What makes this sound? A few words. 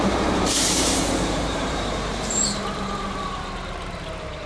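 bus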